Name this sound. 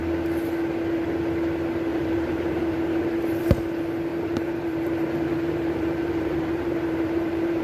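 hum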